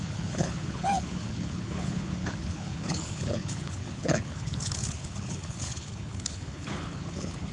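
Long-tailed macaques giving short calls: a brief high squeak about a second in, a louder short call around four seconds in, with scattered small clicks between.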